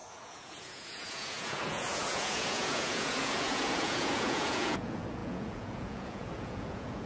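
Jet engine noise on an aircraft carrier's flight deck: a loud, even rush that swells over about two seconds, holds, and cuts off abruptly about five seconds in. After it comes a quieter steady rush of wind and sea.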